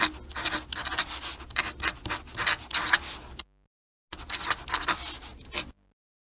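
Fountain pen nib scratching across paper in quick cursive strokes as a signature is written. The strokes come in two runs with a sudden cut to silence between them.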